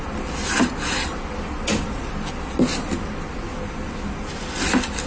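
Kitchen knife slicing through fresh strawberries and knocking on a wooden cutting board: four light knocks, a second or two apart.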